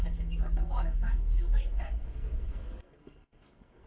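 Tour bus engine running with a steady low rumble heard from inside the cabin. It stops abruptly about three seconds in, leaving only faint outdoor sound.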